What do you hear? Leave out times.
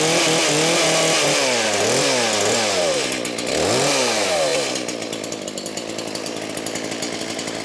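Shindaiwa 451S two-stroke chainsaw running just after a choke start: revved up and down several times.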